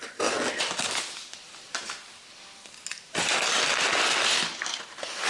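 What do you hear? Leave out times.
A cardboard parcel being opened and its crumpled brown kraft-paper packing rustled and pulled about by hand, in several bursts.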